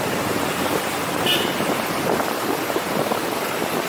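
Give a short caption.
Busy city road traffic: a steady wash of vehicle engines and tyre noise.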